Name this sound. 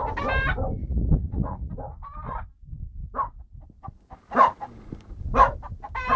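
chicken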